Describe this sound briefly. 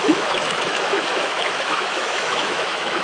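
Small stream flowing steadily, water burbling over stones in a shallow riffle.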